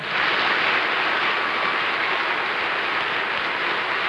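Studio audience applauding: steady clapping that swells up within the first half second and then holds.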